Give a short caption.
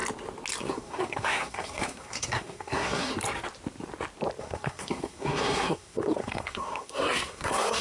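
Close-miked mouth sounds of a person chewing shrimp rose pasta: a dense, irregular run of quick clicks and smacks that carries on without a break.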